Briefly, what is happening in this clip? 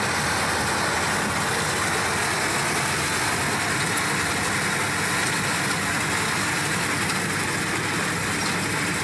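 Versatile 305 tractor's engine running steadily under load while pulling a Case IH 8575 big square baler that is working through wheat straw.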